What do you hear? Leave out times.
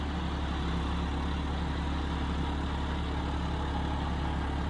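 John Deere 5405 tractor's diesel engine running steadily under load while driving a rotavator through the soil, a constant low drone.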